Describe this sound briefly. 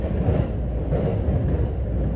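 Inside an ET127 series electric multiple-unit train running at speed: the steady rumble of steel wheels on the rails and the car's running noise.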